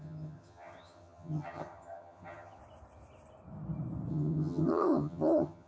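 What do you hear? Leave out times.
Dog barking.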